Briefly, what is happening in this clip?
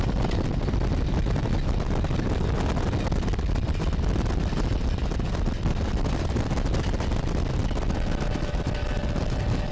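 Loud, steady rush of wind and road noise inside a car driving at speed beside a passing passenger train.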